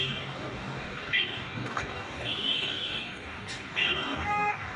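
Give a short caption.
Vehicle horns honking over steady street traffic noise: several short toots.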